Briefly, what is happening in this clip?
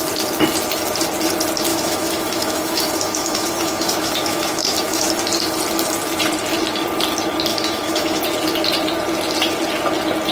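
Melted butter sizzling faintly in a hot frying pan as cubes of raw chicken breast are laid in, over a steady hum.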